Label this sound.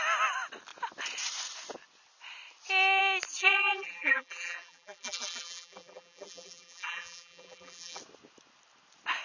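snow shovel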